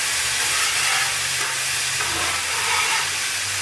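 Vegetables sizzling on a Blackstone flat-top griddle, a steady hiss, while a metal spatula pushes them across the hot steel.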